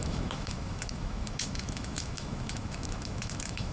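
Campfire crackling: scattered, irregular sharp pops and snaps over a faint low rumble.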